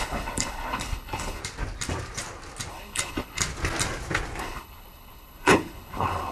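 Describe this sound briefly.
Airsoft guns firing.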